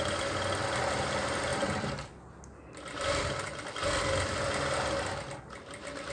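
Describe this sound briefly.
JACK industrial lockstitch sewing machine running as a facing strip (falsi patti) is stitched onto an armhole.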